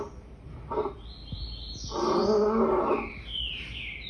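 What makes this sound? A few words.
lion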